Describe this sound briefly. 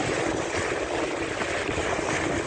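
Bow wave rushing and splashing along the hull of a Huon pine sloop under sail, with wind buffeting the microphone.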